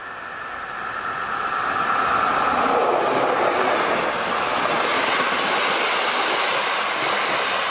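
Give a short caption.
DR class 118 diesel locomotive 118 552 approaching and passing close by at speed with a train of passenger coaches.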